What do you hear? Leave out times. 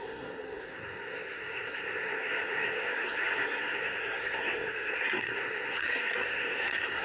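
Riding noise from a motor scooter on the move: a steady rush of wind and road noise that swells and eases with speed.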